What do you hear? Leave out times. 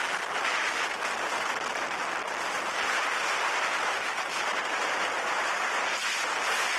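Wind rushing over the microphone of a camera carried on a moving motorcycle: a loud, steady roar of noise with irregular buffeting pops.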